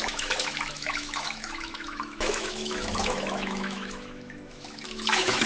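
Water poured from a plastic rinse cup over a small dog standing in a bathtub, splashing onto its coat and into the bathwater in three pours, the last one the loudest.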